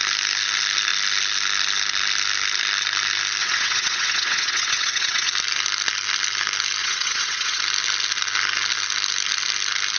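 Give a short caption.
High-voltage arcing from a microwave-oven transformer across wet soil and iron sand in a ceramic mug: a steady, loud crackling buzz as the current arcs through the moisture on the mud and ceramic and drives off steam.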